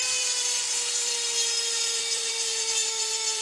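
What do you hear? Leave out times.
Cordless rotary tool with a diamond grinding bit running steadily, grinding a chainsaw tooth to sharpen it. There is a high motor whine whose pitch sags slowly and slightly, under a constant gritty hiss.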